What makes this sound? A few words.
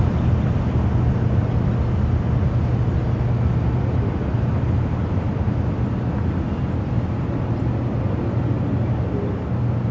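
hum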